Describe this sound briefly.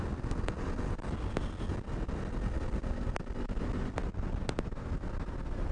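Motorcycle ridden at highway speed, heard from the rider's helmet: steady wind rush over the microphone with the engine's note underneath, the bike speeding up past 100 km/h.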